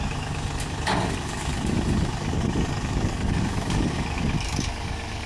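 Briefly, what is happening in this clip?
New Holland tractor engine running as it pulls a tractor-mounted stone picker through tilled soil.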